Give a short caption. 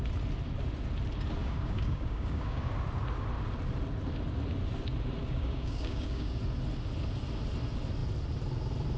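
Wind buffeting the microphone while riding a bicycle along a road: a loud, steady low rumble.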